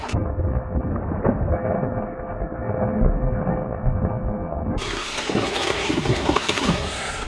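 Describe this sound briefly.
A hooked muskie thrashing and splashing at the water's surface.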